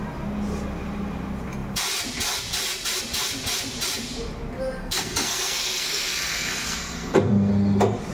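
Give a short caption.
Pneumatic tyre-changer machine working on a motorcycle wheel.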